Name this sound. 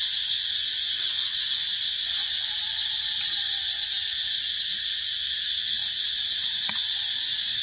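insects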